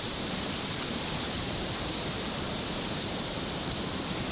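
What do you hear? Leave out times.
Whitewater rapids rushing steadily around a kayak, heard close up as a dense hiss of churning water.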